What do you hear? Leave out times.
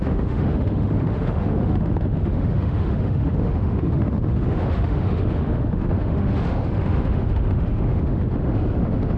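Heavy wind noise on the microphone from riding a Can-Am Ryker Rally three-wheeler at road speed, with the machine's engine and tyre noise underneath.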